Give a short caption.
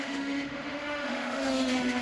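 Engines of historic pre-1985 Formula 1 cars running and revving, several at once, their pitch repeatedly rising and falling.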